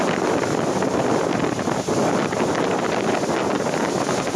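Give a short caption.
Strong wind buffeting the microphone in loud gusts, over the wash of surf breaking onto the sand.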